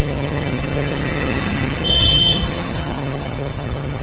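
Low rumble of a vehicle passing, swelling about a second in and fading, with a brief high-pitched beep about two seconds in.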